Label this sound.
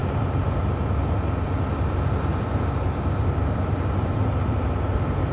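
truck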